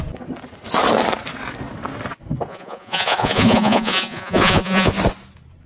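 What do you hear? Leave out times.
A car tyre rolling over and crushing crunchy things (swirl cookies, a small plastic toy, sealed bags of chips), heard as several separate runs of crackling and snapping. Each run cuts off suddenly, with short silences between them.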